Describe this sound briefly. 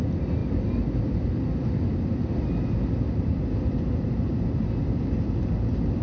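Airbus A320 airliner in flight: a steady, unchanging low rumble of engines and airflow with a faint steady hum.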